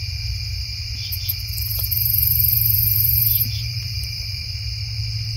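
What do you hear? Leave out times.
Night insect chorus of crickets: a steady high trilling.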